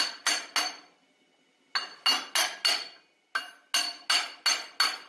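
Hammer striking the clutch on a vintage Ski-Doo Rotax engine in quick taps, about three a second, to break it loose from the tapered crankshaft. Each blow is sharp with a short metallic ring. The taps come in three runs of four or five, with short pauses between.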